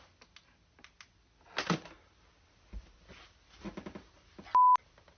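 A short, loud, steady censor beep about four and a half seconds in, with all other sound muted while it lasts. Before it there are a couple of brief muffled vocal sounds and light knocks.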